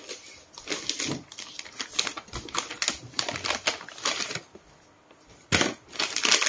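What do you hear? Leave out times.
Metal spoon and fork clinking and scraping against a ceramic bowl of fried instant noodles, in a run of irregular clicks.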